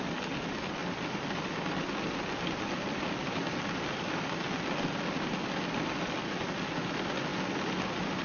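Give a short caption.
Steady rain falling and pattering on a window pane, an even hiss with no single drops standing out.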